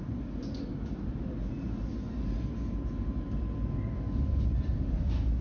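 Oslo Metro train running, heard from inside the carriage: a steady low rumble of wheels on rail that grows louder over the last second or two.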